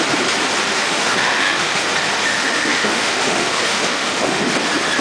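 Kiwifruit packhouse conveyor machinery running: a loud, steady mechanical noise full of small knocks and rattles from the belts and rollers carrying fruit and boxes.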